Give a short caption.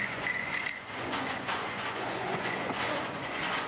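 Intermodal freight cars loaded with containers and trailers rolling past on the rails.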